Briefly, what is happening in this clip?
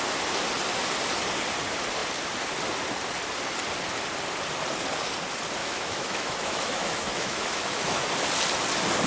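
Sea surf washing against a rocky shore.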